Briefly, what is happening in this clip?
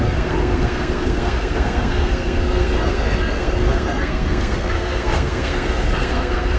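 City street ambience: steady traffic noise with the voices of people passing by.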